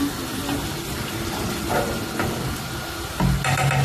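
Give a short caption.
Seeni paniyaram deep-frying in hot oil in a pot, a low steady sizzle. A metal spatula clacks against the pot.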